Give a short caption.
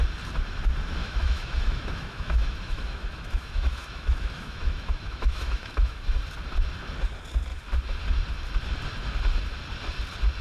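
Wind buffeting the microphone in irregular gusts over a steady hiss of water and spray as a Starboard 94 windsurf board planes fast across choppy water.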